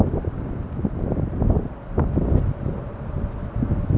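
Wind buffeting the microphone in uneven gusts while riding an e-scooter, with a faint steady tone underneath.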